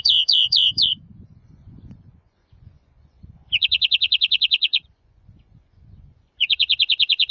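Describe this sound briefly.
European greenfinch singing loudly.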